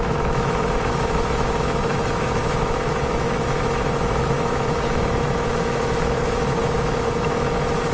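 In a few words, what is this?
hum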